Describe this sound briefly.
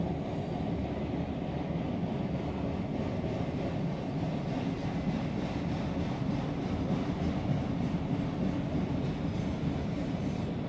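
Empty autorack freight cars rolling past with a steady low rumble of wheels on rail.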